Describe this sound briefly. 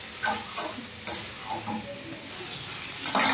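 Slotted steel spatula stirring and scraping red sauce pasta in a steel kadai, over a steady sizzle of the sauce in the hot pan. A few scrapes stand out.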